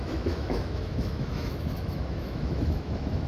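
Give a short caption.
Pakistan Railways Awam Express passenger train running along the line: a steady low rumble of the coaches with the wheels clicking irregularly over the rail joints.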